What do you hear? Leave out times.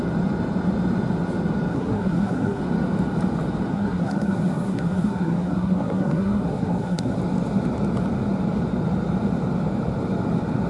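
Steady cabin rumble of an Airbus A380 on the ground after landing, its Rolls-Royce Trent 900 engines at idle.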